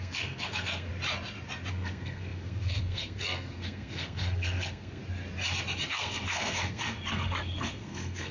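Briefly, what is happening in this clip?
Flat bristle brush scrubbing and dabbing acrylic paint onto canvas.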